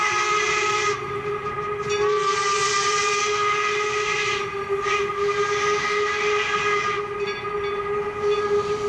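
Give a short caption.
A 4-4-0 steam locomotive's whistle blowing a long blast, its pitch rising as it opens.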